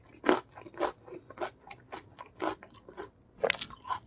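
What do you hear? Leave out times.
Close-miked chewing and crunching of a mouthful of food, with many sharp crunches and wet mouth clicks: blood cockles and petai beans in chilli sambal, and crispy smashed fried chicken. A few crunches stand out louder than the rest.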